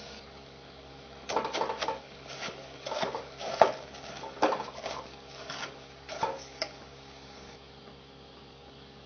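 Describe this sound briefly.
Steel ladle stirring chickpea curry in a metal pot as it sizzles, in two bouts of scraping with sharp clicks of spoon on pot.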